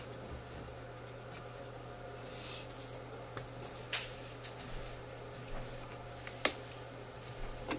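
Sparse light clicks and small scrapes as a metal prying tool works at the edge of a laptop keyboard, levering it out of its plastic palmrest, over a steady low hum.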